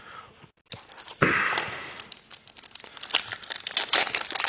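A foil trading-card pack of Panini Donruss Clearly Football being torn open by hand, with a sharp tear about one and a half seconds in and then dense crinkling and crackling of the foil wrapper that grows louder toward the end.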